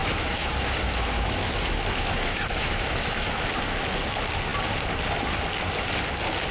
Sq. Emile Mayrisch, Esch-sur-Alzette, Luxemburg - fountain
fountain at Sq. Emile Mayrisch, Esch-sur-Alzette, schoolkids in the background